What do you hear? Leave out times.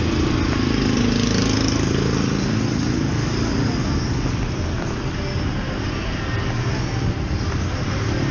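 Loud, steady motor-vehicle engine and road noise.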